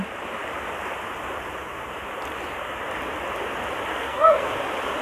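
Sea surf washing over shoreline rocks, a steady rushing wash. A brief pitched sound rises and falls about four seconds in.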